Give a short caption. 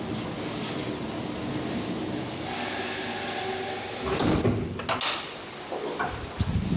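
DEVE up-side-down telescopic hydraulic elevator travelling, with a steady hum from the hydraulic drive.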